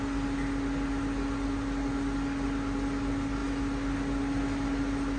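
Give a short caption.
Induction melting furnace running, heating a graphite crucible of copper tubing to red heat: a steady hum with one strong constant mid-low tone and fainter higher tones over an even hiss.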